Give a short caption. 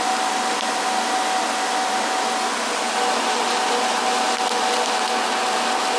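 Hand-held gas torch burning with a steady hissing rush, broken by a few sharp clicks.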